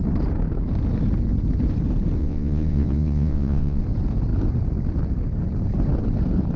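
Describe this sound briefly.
Loud, steady wind rushing over a camera microphone mounted on a hang glider in flight, with low buffeting from the airflow at flying speed.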